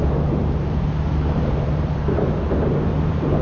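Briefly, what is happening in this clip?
Boat motor running steadily at low speed, a constant low hum with an even rush of wind and water noise over it.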